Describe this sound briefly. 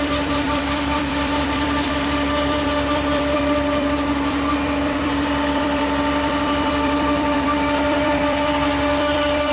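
Winco 35,000-watt PTO-driven generator running steadily off a tractor's power take-off, a steady whine over engine noise.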